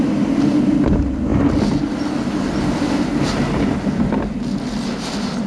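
Typhoon wind and driven rain heard through a closed window, a steady roar with gusts that rush up and fall back several times. The strong wind presses on the window pane hard enough that the glass seems to flex.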